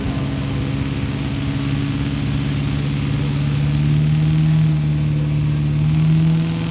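Diesel pickup truck's engine at full throttle, pulling the weight sled down the track. It is a steady, loud drone whose pitch climbs slowly as the revs build.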